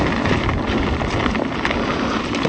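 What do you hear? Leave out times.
Mountain bike riding along a dirt trail: tyres rolling over the ground, with the bike rattling and knocking over bumps.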